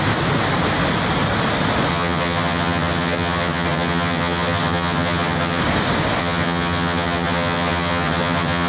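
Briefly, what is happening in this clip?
Small waterfall on a mountain stream, water cascading over rock ledges and plunging into a pool: a steady, even rush.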